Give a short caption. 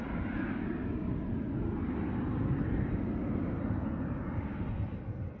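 Cessna Citation CJ2's twin Williams FJ44 turbofans at climb power after takeoff.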